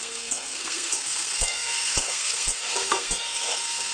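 Chopped onion sizzling in hot oil in a kadai as it is stirred, with about five sharp knocks against the pan.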